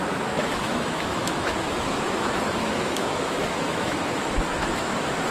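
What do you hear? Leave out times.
Mountain stream rushing over rocks in rapids, a steady wash of water.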